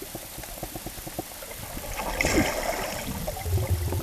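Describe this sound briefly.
Muffled underwater sound heard through a sealed camera housing.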